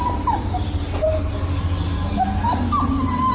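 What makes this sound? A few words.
young animal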